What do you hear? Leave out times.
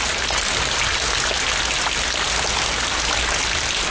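Steady rain falling into a puddle, a continuous patter with individual drops plinking into the water here and there.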